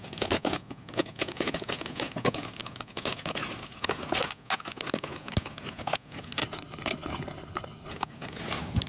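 Clear plastic blister packaging being cut with scissors and pulled apart by hand, giving irregular crinkles and sharp plastic clicks as the small game box is taken out.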